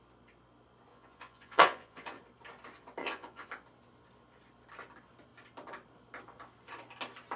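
Small hard makeup containers being handled and set down: one sharp clack about one and a half seconds in, then a run of lighter clicks and taps.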